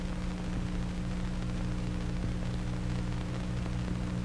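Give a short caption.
Steady hiss with a low electrical hum under it and a few faint clicks, the noise of an old film soundtrack with no programme on it.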